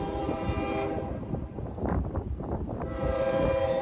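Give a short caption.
Diesel freight locomotive horn sounding two long blasts with a short break between them.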